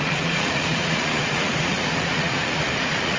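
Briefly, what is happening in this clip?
Passenger coaches rolling past on the track.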